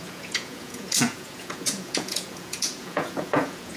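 Snow crab leg shells cracking and snapping as they are broken open by hand: a few sharp cracks with small clicks in between, the loudest about three and a half seconds in.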